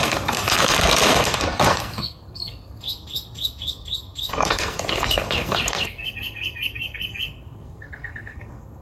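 Plastic treat bag crinkling in two bursts of a second or two each. Rapid high-pitched chirps, several a second, run under it.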